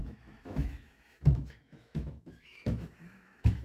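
A series of dull, short thumps, about one every three-quarters of a second.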